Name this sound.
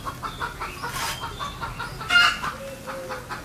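chicken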